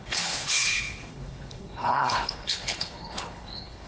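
A single shot from an FX Impact MK2 .22 PCP air rifle: one sharp crack about a third of a second in, followed by a fainter second crack. About two seconds in comes a brief rustle and several light clicks.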